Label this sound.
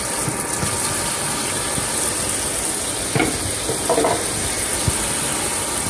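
kitchen faucet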